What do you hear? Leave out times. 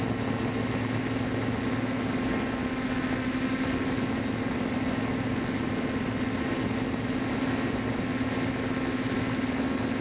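DJI F450 quadcopter in flight: its four 2212 920 kV brushless motors and propellers hum steadily, several tones held at an almost constant pitch, over a rushing noise.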